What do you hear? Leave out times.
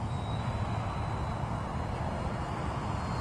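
Radio-controlled Extra aerobatic model plane's engine droning steadily in flight at a distance, a thin high whine over a low rumble.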